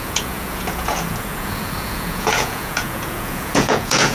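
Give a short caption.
Handling noise from plug-in plastic power meter sockets and their packaging: scattered hard clicks and knocks.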